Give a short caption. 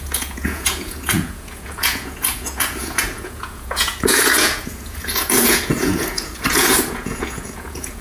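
Close-miked wet chewing and lip-smacking of a person eating braised pork with bare hands, irregular throughout.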